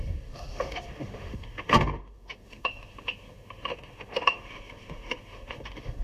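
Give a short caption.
Knocks and clunks of handling around a Yamaha YXZ1000R side-by-side.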